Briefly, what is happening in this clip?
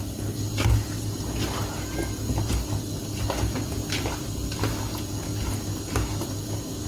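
Hands mixing boiled chicken gizzards in a wet marinade in a plastic bowl.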